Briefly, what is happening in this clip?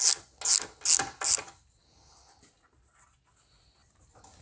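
Pliers twisting brittle plastic retaining clips off the back of a plastic bumper cap.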